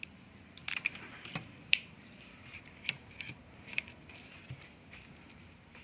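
Scattered sharp clicks and taps of hands handling a Dell Inspiron laptop's LCD panel and reseating its display cable, about a dozen small plastic-and-metal clicks over a faint room hum, the loudest about one and a half seconds in. The cable is being reconnected as the likely cure for a loose-cable white-screen fault.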